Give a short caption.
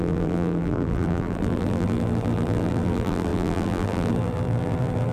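Straight-piped 4.0-litre inline-six of a Jeep Cherokee under hard acceleration, heard from inside the cab.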